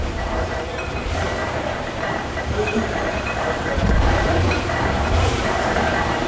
Sound effects > Other mechanisms, engines, machines
The sounds of a working steam-powered Victorian beam engine, recorded during one of its open-to-the-public steaming days. Rhythmic thumping and pumping, whirring and hissing. Background chatter from visitors also audible. Recorded with a hand-held Zoom H5, using its standard X/Y microphone capsule.